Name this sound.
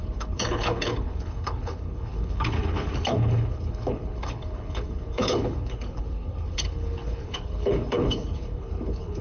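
valve connectors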